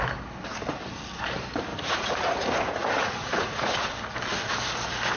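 Paper rustling and crackling in irregular bursts as a silicone-backed painting and a sheet of silk brocade are handled and lifted.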